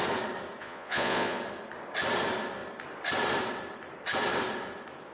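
Six single airsoft shots from an Umarex HK416A5 Sportsline electric airsoft rifle, about a second apart, heard from the target end of a 50 m indoor range. Each is a sharp thud with a long echoing tail.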